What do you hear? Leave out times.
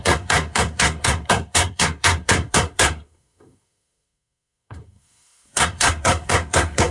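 Small hammer peening copper boat rivets over roves in wooden planking.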